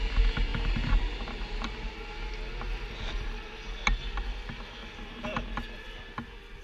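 Racing engines running on the circuit in the distance, with wind buffeting the microphone in an irregular low rumble and a few sharp clicks.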